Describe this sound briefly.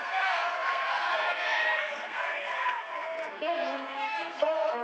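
Baseball crowd shouting and cheering from the stands.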